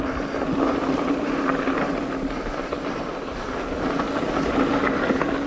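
Mountain bike rolling fast down a dry dirt-and-gravel trail: tyres crunching over loose stones, small rattles and clicks from the bike, and wind rushing over the camera microphone, with a steady buzz running through it.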